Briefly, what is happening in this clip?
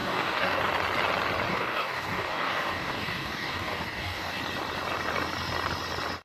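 Motorcycle riding along a gravel road.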